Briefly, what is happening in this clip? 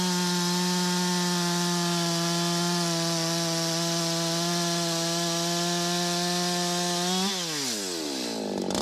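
Echo two-stroke chainsaw at full throttle cutting through a large log with a 20-inch Oregon chain whose bumper links have been ground off.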